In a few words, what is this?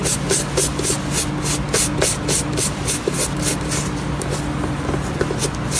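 toothbrush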